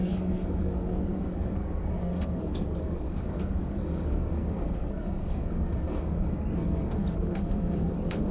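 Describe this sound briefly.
Steady hum of an airliner cabin, with scattered light metallic clicks and taps from a lap seatbelt's buckle and latch plate being handled.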